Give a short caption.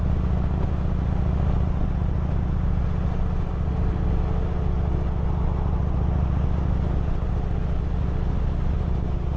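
Harley-Davidson Road King's V-twin engine running steadily at cruising speed, with wind and road rush over it.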